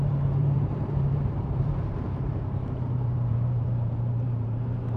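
Honda CB500X parallel-twin engine running at a steady cruise, its low hum under wind and road noise.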